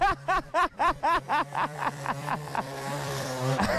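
A person laughing in a rapid run of short bursts, about four or five a second, over a dirt bike engine idling steadily. The laughing stops near the end.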